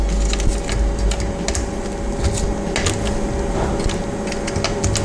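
Irregular light plastic clicks and taps as the housing parts of a VW instrument cluster are handled and clipped together, their locking tabs latching, over a steady low hum.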